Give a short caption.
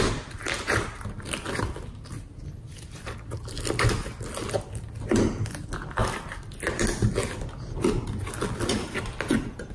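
Blue glitter slime with floam beads being squeezed and kneaded by hand.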